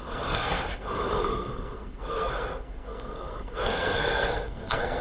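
A man breathing audibly in and out, about five slow breaths close to the microphone, with a single sharp click near the end.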